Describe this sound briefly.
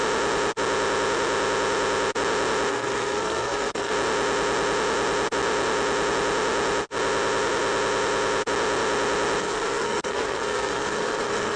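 The 'I'm Peppa Pig' voice line layered over itself a huge number of times, merged into a dense, steady hum-like noise in which no words can be made out.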